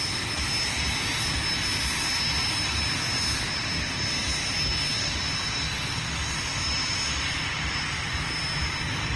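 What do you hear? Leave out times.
Twin turbofan engines of a Cessna 560 Citation Ultra business jet running at taxi power: a steady high whine over a low rumble.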